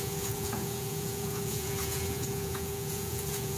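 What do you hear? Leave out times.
Automatic bagging machine running: a steady mechanical hum with a constant tone over a low rumble, and irregular light clicks from its moving parts.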